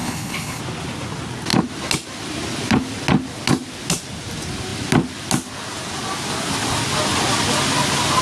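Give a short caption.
A wooden pestle striking cooked crab claws on a wooden board to crack the shells.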